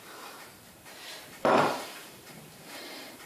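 Soft kitchen handling as flour is tipped from a glass into a mixing bowl of batter, with one sharp knock of kitchenware against the bowl a little under one and a half seconds in.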